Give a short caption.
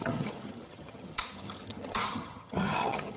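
A screwdriver prying at the plastic case and spiral-wound cells of an Optima AGM battery: irregular cracks, creaks and scrapes.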